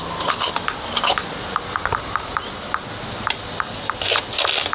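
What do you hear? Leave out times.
A small metal spoon scraping the seeds and membranes out of halved jalapeño peppers and knocking them off against a plastic tub, heard as a run of irregular sharp clicks and scrapes.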